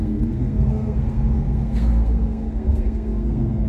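Iveco Crossway LE bus's six-cylinder Cursor diesel engine running steadily with a low drone, with one short sharp knock about two seconds in.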